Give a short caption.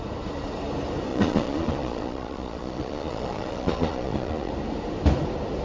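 Running sound inside a BLS passenger train carriage: a steady rumble and rattle of wheels on rail. A handful of sharp, irregularly spaced knocks come through as the wheels pass over rail joints.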